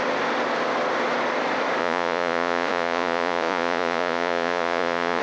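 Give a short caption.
Madrid Metro Serie 5000 train standing at the platform with its on-board equipment running: a steady, even noise.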